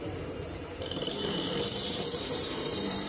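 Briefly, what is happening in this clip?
Electric bench grinder motor running with a steady hum.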